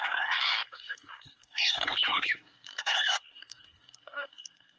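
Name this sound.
parakeet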